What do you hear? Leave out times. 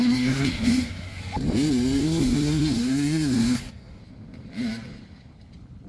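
2001 Kawasaki KX250's two-stroke single-cylinder engine running and revving, its pitch rising and falling again and again with the throttle.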